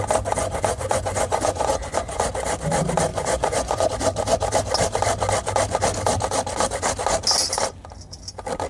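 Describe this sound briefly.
Carrots being grated by hand on a flat metal grater over a steel bowl: fast, repeated rasping strokes, with a few brief pauses.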